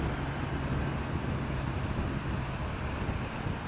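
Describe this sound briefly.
Airbus A319 airliner's jet engines running as it rolls out along the runway after touchdown: a steady noise.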